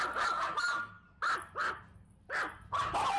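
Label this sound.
dog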